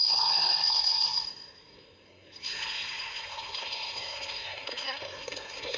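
A brief bright tone with several pitches starts suddenly and fades out after about a second and a half. Then warm water is poured in a steady stream into a glass bowl of dried chickpeas, splashing and rushing until it stops just before the end.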